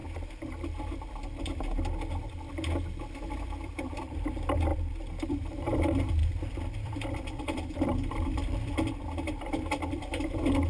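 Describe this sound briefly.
Boat engine running steadily.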